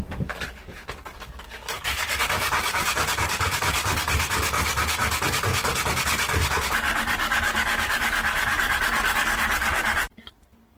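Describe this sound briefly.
Thin sheet metal being shaped by hand with a hand file and abrasive: scattered separate file strokes.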